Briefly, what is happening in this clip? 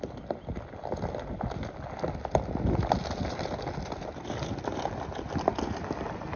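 GMC Yukon SUV driving past over loose gravel: tyres crunching and crackling on the stones under a low engine hum.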